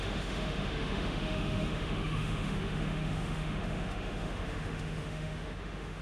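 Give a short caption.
New Holland TS100 tractor's diesel engine running steadily as the tractor drives past, getting louder as it approaches and fading as it moves away.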